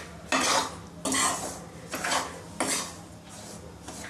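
Steel spoon scraping and stirring coarse rice flour as it roasts in ghee in a steel kadhai, in repeated strokes against the pan that die down in the last second or so.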